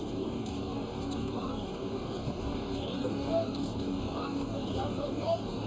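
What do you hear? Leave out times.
Engine of an Ingersoll Rand double-drum asphalt roller running with a steady low hum as it compacts fresh asphalt. Brief high chirps sit over it.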